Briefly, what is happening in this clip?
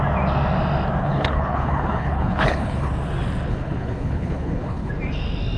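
Steady low traffic rumble from a road bridge.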